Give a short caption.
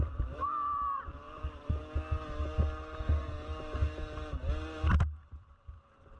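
Small motorcycle engine running and revving, its pitch rising and dipping.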